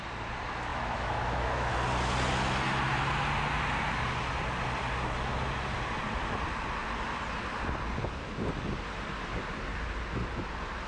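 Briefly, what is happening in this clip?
City street traffic: vehicles passing one after another.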